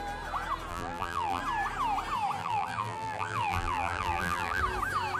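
Police car siren sounding, its pitch sweeping up and down over and over. The sweeps quicken toward the end and become a rapid warble.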